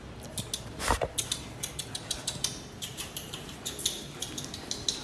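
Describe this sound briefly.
A pitbull puppy's claws clicking and scrabbling on a glazed tile floor as it moves about, in quick irregular taps.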